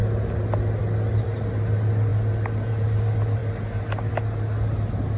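A large engine running steadily: an even low hum with a fainter higher tone above it, and a few light clicks over the top.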